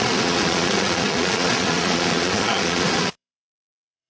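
Steady rushing outdoor noise of wind and water around a boat, even throughout, cutting off suddenly a little over three seconds in.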